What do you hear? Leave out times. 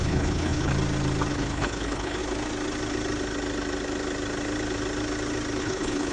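Daewoo Winstorm's VCDi 16-valve diesel engine idling steadily with the bonnet open.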